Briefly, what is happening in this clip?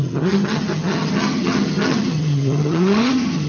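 Benelli 600's inline-four engine idling steadily.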